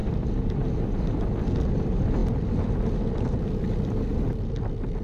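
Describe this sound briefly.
Wind rumbling and buffeting on a bike-mounted action camera's microphone while riding at about 25 km/h, steady and low throughout.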